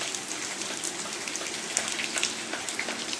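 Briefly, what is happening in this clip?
Steady rain falling, with many individual drop hits on roofs and ground.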